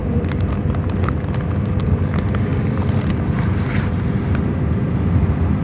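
A cat crunching dry kibble off a plastic bag: a run of small sharp crunches and clicks through the first four and a half seconds, then fewer, over a steady low rumble of background noise.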